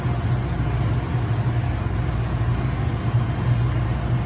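Steady low hum of the lab room and its bench equipment, with a faint hiss above it.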